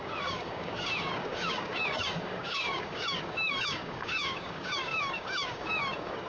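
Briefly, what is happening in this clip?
A flock of birds calling over and over.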